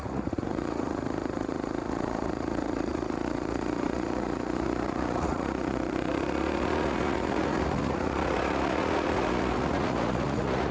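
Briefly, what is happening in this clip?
Honda XR250 Tornado's single-cylinder four-stroke engine running under way through its exhaust.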